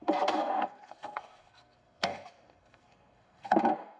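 Handling noises from a thermostat being worked on at the wall: a short burst of rubbing and knocking, a sharp click about two seconds in, and another knock near the end.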